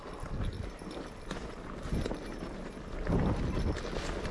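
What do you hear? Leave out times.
Mountain bike clattering along a rough dirt trail: irregular knocks and rattles from the bike over rocks and ruts.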